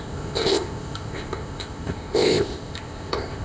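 Mouth noises of a person eating ramen noodles and broth: three short, noisy slurping and chewing sounds about a second apart, the middle one the loudest.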